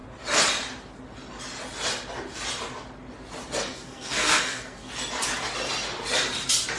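Scissors snipping through a rolled bundle of fresh betel (paan) leaves, cutting them into small pieces: about eight short snips at uneven intervals.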